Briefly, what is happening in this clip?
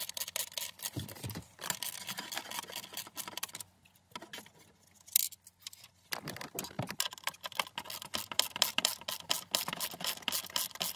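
Small hand ratchet with a 5/32 socket clicking rapidly while backing out dashboard screws, in three long runs with pauses and a few single knocks between them.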